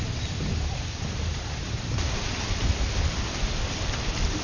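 Wind blowing through tree leaves: a steady rustling hiss with a low rumble of wind on the microphone, growing a little brighter about two seconds in.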